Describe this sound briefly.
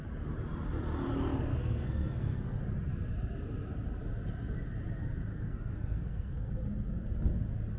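Street traffic: motor vehicles running in slow, jammed traffic, a steady low rumble.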